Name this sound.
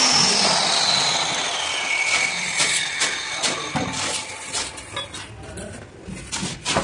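electric planer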